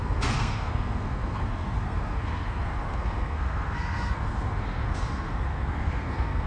Thamesmead, UK - Southmere 2
Recorded with a stereo pair of DPA 4060s and a Marantz PMD 661